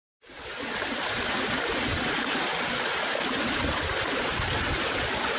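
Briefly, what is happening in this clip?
Crab curry sizzling and bubbling in a wok over a wood fire: a steady hiss.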